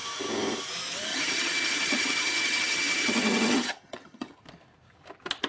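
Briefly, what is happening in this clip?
Cordless drill running, its bit boring into the plastic heat-staked posts that hold the two halves of a toy boat hull together.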